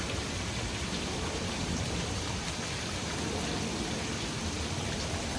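Backyard koi pond's rock waterfall pouring steadily into the pond.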